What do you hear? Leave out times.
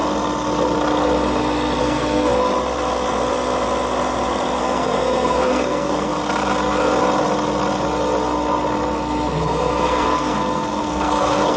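Small desktop CNC router milling a clear plastic sheet on a roughing pass.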